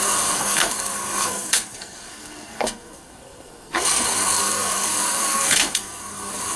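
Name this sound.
log splitter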